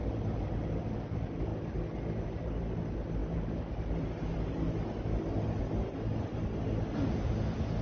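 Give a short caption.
VRV/VRF central air-conditioner outdoor units running: a steady machine drone of compressors and condenser fans with a low hum.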